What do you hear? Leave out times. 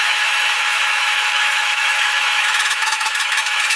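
A steady, loud hiss of a running machine.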